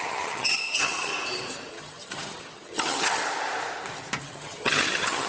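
Squash rally: the ball cracks off rackets and the court walls in sharp hits about once a second, each ringing on in the echo of the enclosed court. About half a second in, a shoe gives a short high squeak on the hardwood floor.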